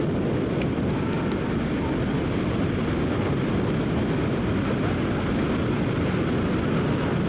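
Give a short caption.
Steady rushing noise of wind on the microphone over a whitewater river far below.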